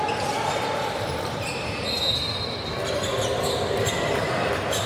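Basketball game sound in a gym: a ball bouncing on the court over steady crowd chatter, with short high squeaks about two seconds in.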